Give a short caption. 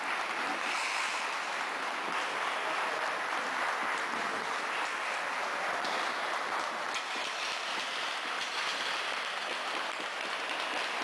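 Spectators clapping steadily, a continuous dense rattle of applause.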